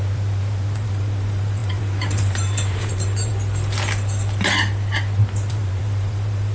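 Light clinks and knocks from handling a cake on its glass serving plate, a scattered run of them with the loudest knock about four and a half seconds in, over a steady low electrical hum.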